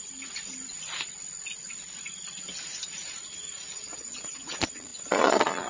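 Steady high-pitched drone of insects, with a sharp click about four and a half seconds in and a loud noisy burst near the end.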